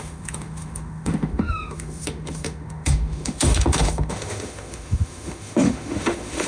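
Light clicks and taps of objects being handled, with louder knocks about three, three and a half and five and a half seconds in and a brief squeak about one and a half seconds in.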